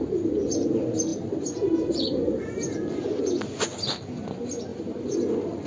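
Domestic pigeons cooing steadily in a loft, a continuous low warbling, with a few short, high chirps over it.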